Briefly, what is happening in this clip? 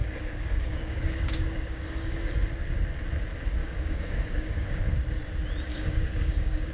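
Wind rumbling steadily on the microphone of a camera moving along a park path with an electric unicycle, under a steady hum. A few faint bird chirps and a few brief clicks come through.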